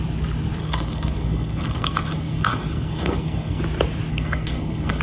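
Crunchy Cheetos being bitten and chewed: a run of faint, irregular crisp crunches and crackles, with one sharper crack about two and a half seconds in.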